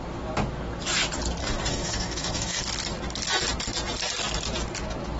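Foil trading-card pack wrapper torn open and crinkled in a string of short, faint rips and rustles, loudest about three to four seconds in. There is a single sharp tick just before the tearing starts.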